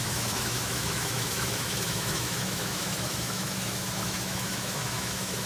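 Water trickling down into a reef tank's sump, a steady gentle splashing over a steady low hum.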